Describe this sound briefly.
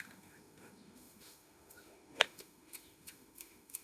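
Scattered light clicks and taps as plastic stencil lids are handled on the metal refrigerator top.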